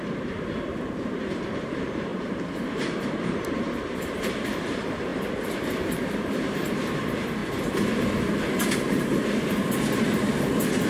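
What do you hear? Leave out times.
A two-section 2TE116 diesel freight locomotive approaches with its diesel engines running and grows louder as it draws near.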